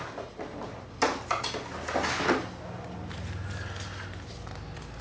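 Handling noise: a quick run of light clicks and knocks from small hard objects being picked up and set down, bunched together between about one and two and a half seconds in.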